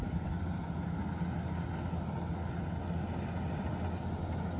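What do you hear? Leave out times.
Kubota DC-105X rice combine harvester running steadily while it cuts rice.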